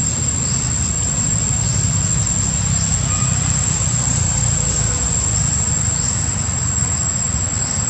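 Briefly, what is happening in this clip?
Steady outdoor ambience: a constant high-pitched insect drone with faint repeated chirps, over a steady low rumble.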